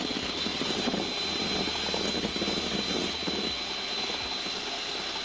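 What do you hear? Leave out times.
Electric hand mixer whipping egg whites in a glass bowl.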